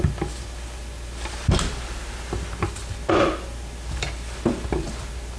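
Scattered plastic knocks and clicks as a headlight lens is pressed into its housing on warm, softened sealant: about half a dozen separate taps, the loudest about one and a half and three seconds in.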